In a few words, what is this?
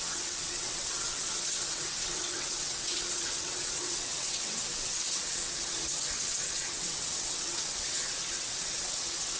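shower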